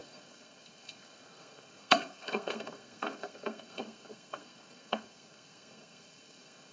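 Light clicks and taps of a plastic Monster High doll and its stand being handled and set down on a shelf, a quick cluster of them starting about two seconds in and stopping about three seconds later; otherwise near silence.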